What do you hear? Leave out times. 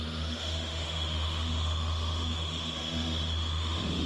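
Meguiar's MT300 dual-action polisher running steadily at speed, an even high motor whine over a low hum, as its pad works heavy-cut compound into old single-stage paint.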